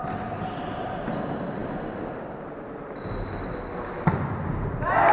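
Volleyball play: a single sharp smack of the ball a little past three and a half seconds in, followed by players shouting loudly near the end.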